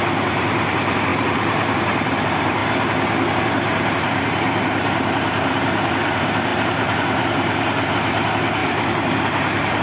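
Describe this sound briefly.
Diesel engine driving a homemade band sawmill, running steadily with no load: the band blade is turning but not cutting.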